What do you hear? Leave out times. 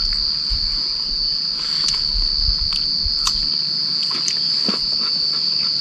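Insects giving a steady, single high-pitched drone.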